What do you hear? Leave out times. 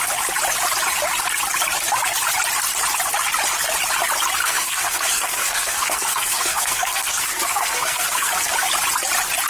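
Aquarium water trickling and bubbling steadily, with many small pops of bubbles at the surface.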